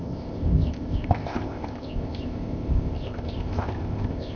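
Steady low rumble of wind buffeting the microphone outdoors, with many short, high, falling chirps scattered over it.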